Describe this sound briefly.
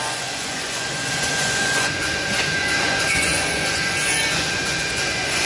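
Milling spindles of a SEMAC two-head CNC tenoning machine cutting tenons in wood. A steady high tone and low hum run over a rasping noise.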